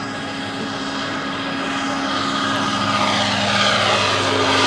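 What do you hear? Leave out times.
Large scale radio-controlled model helicopter in flight.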